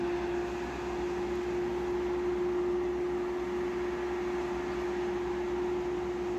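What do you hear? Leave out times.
Rubber-tired feller buncher running with a steady high whine over its diesel rumble.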